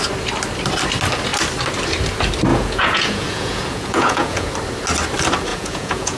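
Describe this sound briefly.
Irregular clicks, taps and snaps of a screwdriver and fingers on the plastic case and connectors of a Toshiba Satellite C660D laptop being taken apart.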